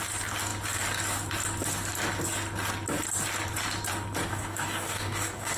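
A spatula stirring roasted chickpeas in a stainless steel bowl: a quick run of rattling clicks and scrapes as the hard chickpeas tumble against the metal and each other, while dark chocolate is mixed through to melt over them.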